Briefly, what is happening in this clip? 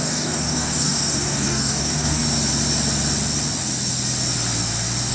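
Toyota Landcruiser 80 Series 4.2-litre turbo-diesel engine running at low revs as the truck crawls over a rutted dirt track, its note drifting up and down with the throttle.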